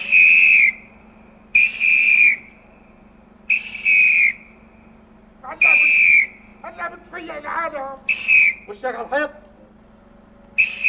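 A police whistle blown in six short, loud blasts, each under a second long, about two seconds apart.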